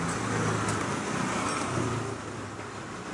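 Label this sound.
vehicle engine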